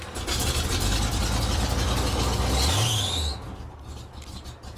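Chevy 350 V8 in a 1981 G30 box van starting up: it runs loud, revs up about three seconds in, then drops back to a quieter idle.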